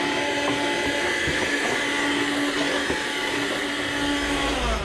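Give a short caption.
Small electric motor running with a steady whine.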